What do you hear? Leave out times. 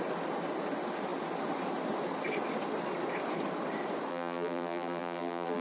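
River water rushing steadily over a small rocky cascade and around boulders.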